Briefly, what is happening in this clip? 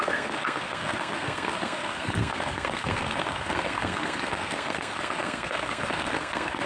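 Steady patter like rain, a dense even crackle.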